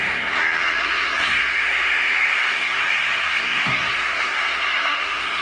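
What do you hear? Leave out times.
Cordless electric pet clipper running with a steady buzzing hum as it trims a puppy's leg and paw fur.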